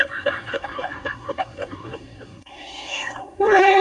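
Giggling laughter in quick pulses, about four a second, which stops suddenly. Then a domestic cat meows twice: a wavering call, then a longer, louder meow that is the loudest sound here.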